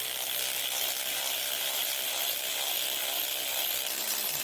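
Hand-held cordless power tool running steadily with a whir, spinning lock nuts down the long carriage bolts of an axle-strap bracket.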